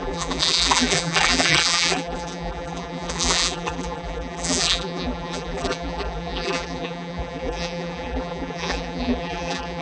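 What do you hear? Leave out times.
Crispy hard taco shell, filled with ground beef, being bitten and chewed.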